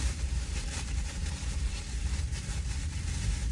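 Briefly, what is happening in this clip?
Thin plastic bag crinkling in the hands as a lemon wedge is squeezed through it, over a steady low rumble.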